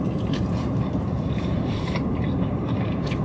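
A man biting into and chewing a tortilla wrap of fried Cajun fish strips with his mouth closed: faint, scattered small mouth clicks and squishes over a steady low hum inside a car.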